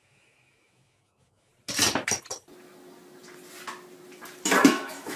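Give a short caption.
Short, separate bursts of knocks, scuffs and clatter as startled cats leap and scramble on hard floors, broken by spells of dead silence.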